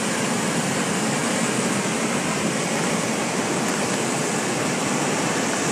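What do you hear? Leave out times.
A large waterfall in heavy spate, giving a steady, even rush of falling water heard from well above it. It is swollen with an unusual volume of muddy floodwater.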